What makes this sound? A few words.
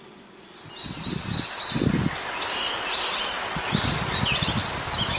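Daurian redstart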